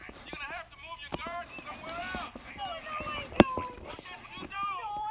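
Voices from a children's TV show playing through a tablet's small speaker, thin-sounding and cut off in the highs. A single sharp click about three and a half seconds in.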